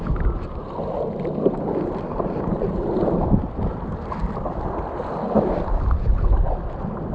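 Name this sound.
water splashing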